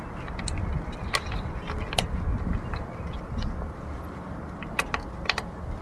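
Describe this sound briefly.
Irregular small clicks and taps of parts being handled at a generator's plastic air filter housing, over a steady low background rumble.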